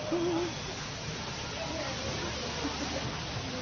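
Steady rush of falling water from a pool's water feature, an even hiss with no breaks.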